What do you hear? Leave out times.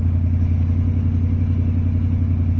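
Early Ford Bronco rock crawler's engine running at steady revs as it works up a steep dirt slope.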